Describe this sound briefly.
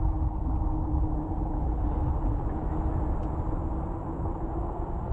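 Riding noise from a fat-tire e-bike: wind rushing over the microphone with a steady, even hum from the bike.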